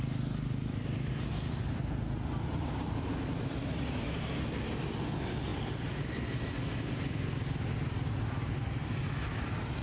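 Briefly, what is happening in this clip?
Motorbike engines running with the general noise of street traffic: a steady low engine hum under a haze of road noise.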